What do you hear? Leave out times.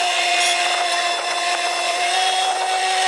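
Spray-injection pothole patching truck running its air blower, a steady machine whine with several held tones while it blasts emulsion-coated stone through its boom hose into a pothole.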